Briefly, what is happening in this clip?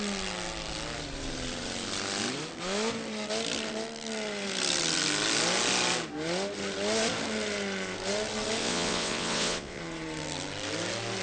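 Several four-cylinder demolition derby cars revving hard over and over, their engines rising and falling in pitch as they accelerate, with sharp bangs now and then.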